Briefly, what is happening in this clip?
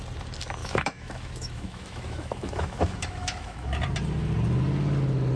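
Range Rover Sport SUV creeping over loose rock, its tyres crunching stones with scattered sharp clicks.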